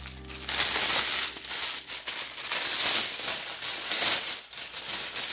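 Clear plastic packaging bag crinkling and rustling in the hands, in irregular surges, as it is handled and opened.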